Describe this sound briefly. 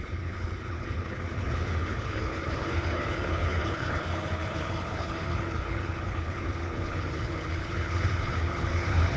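Motorcycle ridden at road speed: the engine runs steadily under a heavy low rumble of wind on the bike-mounted camera's microphone.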